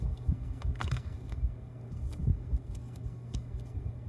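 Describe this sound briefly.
Handling noise of a plastic stock prod housing and an adhesive paper label.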